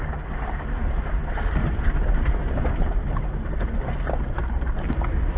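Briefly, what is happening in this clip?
Jeep Wrangler crawling slowly along a wet, rocky dirt trail, heard from inside the cab.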